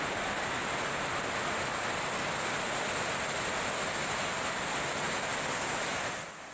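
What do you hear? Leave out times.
Steady rush of fast river water pouring through a weir's sluice gates.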